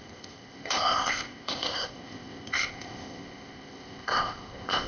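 A steel spoon clinking and scraping against bowls as chopped capsicum is scooped into a stainless steel mixing bowl: a handful of sharp clinks in the first three seconds, then a few more near the end.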